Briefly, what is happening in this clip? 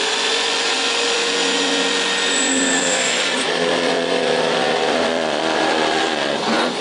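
A power drill boring a series of holes through a van's steel side panel, marking out a window opening.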